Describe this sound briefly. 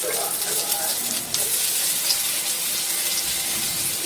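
Banana-peel burger patties sizzling steadily in hot oil in a non-stick frying pan.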